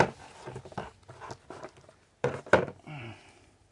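Handling noise: a plastic solar charge controller set down on a cardboard box and a paper instruction booklet picked up and opened, a string of light knocks and paper rustles, loudest about two and a half seconds in.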